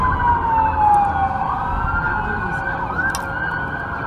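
Several emergency-vehicle sirens wailing at once, their pitches sliding up and down and overlapping, with a fast yelp near the start. A low rumble of city traffic runs underneath.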